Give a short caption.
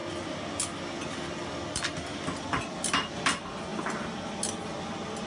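Hand tools working thin metal bangle rods: irregular sharp metallic taps and clinks.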